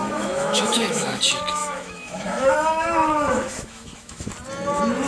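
Cattle mooing: several drawn-out moos that rise and fall in pitch, the longest in the middle.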